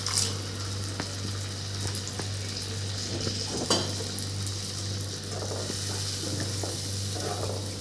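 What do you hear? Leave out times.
Onion-tomato masala sizzling in a kadhai just after a little water has been added.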